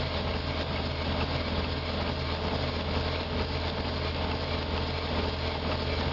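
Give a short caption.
Kozo A3 1.5-inch-scale locomotive chassis running on compressed air at about 65 psi, its driving wheels turning steadily, with a continuous rush of air from the cylinders and air hissing out of the steam chest, which has no gaskets fitted. A steady low hum runs underneath.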